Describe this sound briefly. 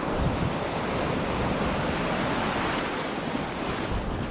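Small waves breaking and washing in at the shoreline in a steady wash of surf, with wind buffeting the microphone in low rumbles.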